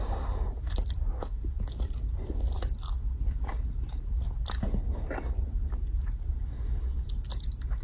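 A large bubble-gum bubble bursts near the start, a short rush of noise lasting under a second, then the gum is chewed back into the mouth with scattered clicks and smacks.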